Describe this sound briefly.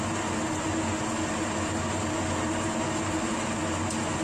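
A steady mechanical hum with a rushing noise, over which chopsticks tap lightly a few times against a clay pot as a vegetable stew is stirred.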